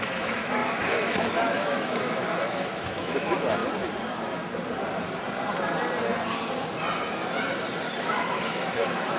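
Spectators' voices: a steady din of overlapping talking and shouting from a crowd watching a grappling match.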